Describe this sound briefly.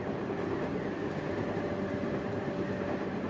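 Running sound of a Tokyu 8500 series electric train, heard from its motored leading car. Its DC traction motors give a steady whine at a near-constant pitch over the rumble of wheels on rail, with occasional faint clicks at rail joints.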